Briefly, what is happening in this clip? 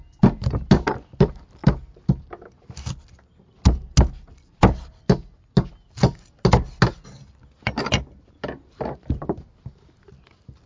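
Heavy cleaver chopping on a thick wooden chopping board, cutting the claws off a raw chicken's feet.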